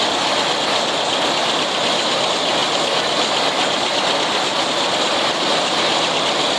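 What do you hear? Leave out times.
John Deere 70's two-cylinder engine running steadily while pulling an International 990 haybine through the hay, with the haybine's cutting and conditioning mechanism running along with it. The noise is loud and steady, as heard from the operator's seat.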